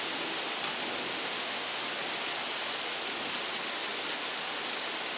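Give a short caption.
Steady rain falling, an even hiss.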